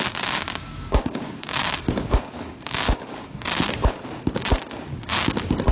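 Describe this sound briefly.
16-shot consumer firework cake (Shotgun Fireworks Rowdy Rampage) firing shot after shot.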